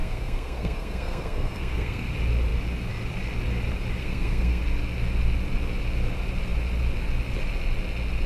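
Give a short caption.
Wind rumbling on the microphone of a camera riding a moving chairlift.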